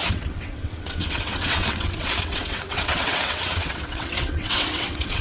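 Plastic poly mailer crinkling and tearing as hands rip it open and pull a box out, in several loud bursts of rustling.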